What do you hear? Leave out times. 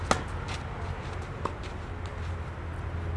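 Tennis balls struck back and forth with racquets in a baseline rally on a clay court.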